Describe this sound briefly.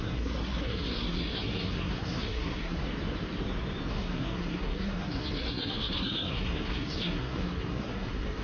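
A songbird sings short, fast trilled phrases several times, one falling in pitch and ending in a quick downward sweep. Under the birdsong runs a steady low rumble.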